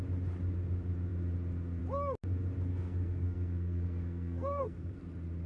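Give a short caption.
Turbocharged Honda H22 engine of a Prelude cruising steadily, heard from inside the cabin.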